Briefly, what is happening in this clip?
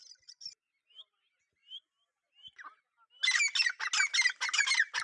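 Grey francolin calling: a few faint chirps and short notes.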